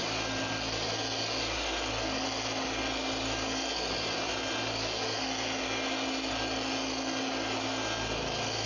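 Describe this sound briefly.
RUPES dual-action polisher switched on and running steadily, its foam pad working over glossy paint with only the polish residue left on it: a quick finishing pass with no product added. A steady motor hum with a faint whine over the rush of the pad on the paint.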